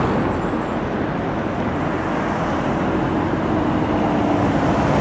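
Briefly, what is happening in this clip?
Diesel single-deck buses pulling away from a bus station, with cars passing several times.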